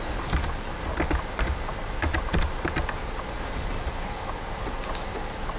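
Keystrokes on a computer keyboard as a short word is typed: a handful of separate clicks spread over the first three seconds, then quiet room noise.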